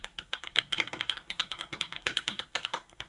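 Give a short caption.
Typing on a KBDfans Tofu 65% aluminium keyboard with Everglide Dark Jade Black tactile switches lubed with Krytox 205g0, on an aluminium plate with GMK keycaps.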